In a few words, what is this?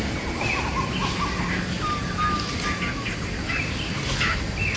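bird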